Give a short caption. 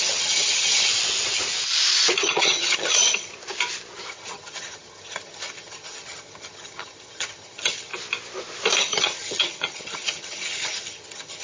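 Angle grinder's abrasive cut-off wheel cutting a slot into a steel railroad spike, a steady gritty hiss.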